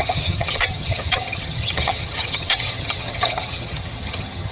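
Outdoor ambience with a low rumble on the microphone for about the first two seconds and three short, sharp clicks, then a faint steady hiss.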